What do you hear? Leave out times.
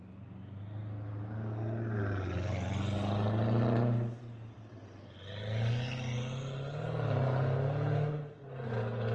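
BMW 650i Gran Coupé's twin-turbo V8 revving hard in repeated rising bursts as the car pulls away.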